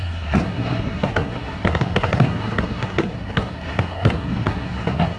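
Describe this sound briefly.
Aerial fireworks going off in a dense, irregular string of bangs and crackles, with a few heavier bangs standing out.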